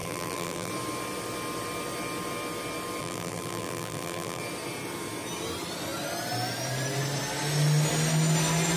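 Spindle of a Samsung MCV-50 vertical machining center running steadily at about 5,000 RPM with a high whine. About halfway through it speeds up, the whine rising in pitch and growing louder before levelling off near the end.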